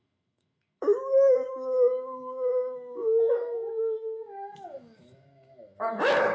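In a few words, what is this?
dog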